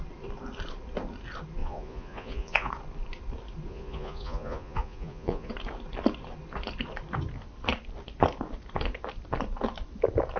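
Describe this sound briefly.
Close-miked biting and chewing of crisp croffles (croissant waffles), with irregular crunches throughout.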